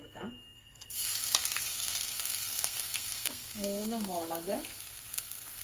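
Grated ginger and garlic tipped into hot coconut oil with whole spices, sizzling: the sizzle starts suddenly about a second in and then runs steadily, with scattered small crackles.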